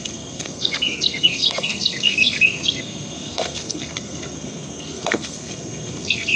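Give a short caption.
Outdoor lake ambience.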